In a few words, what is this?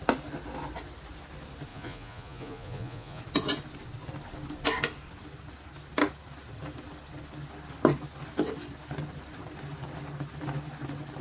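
spoon and pan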